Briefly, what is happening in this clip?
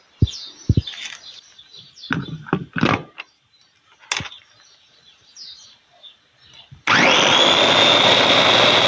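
Electric bowl chopper's motor pureeing hot peppers in water.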